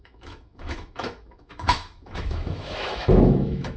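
An exterior house door being unlocked and opened: several clicks of the deadbolt and knob, then the door pulled open with a rush of noise and a heavy thump a little past three seconds in.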